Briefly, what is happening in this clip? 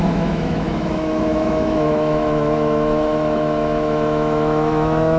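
Yamaha FZ6 Fazer's inline-four engine running under way at a steady pitch.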